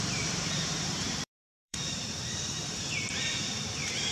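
Steady outdoor background noise that cuts out completely for a moment about one and a half seconds in, then returns with a few short high animal calls that dip in pitch and level off.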